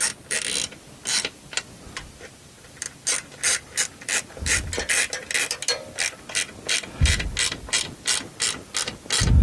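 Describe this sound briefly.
Hand ratchet and socket clicking in quick runs as bolts are tightened down, with a few dull knocks in between.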